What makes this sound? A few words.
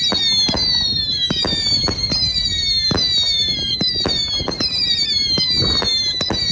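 fireworks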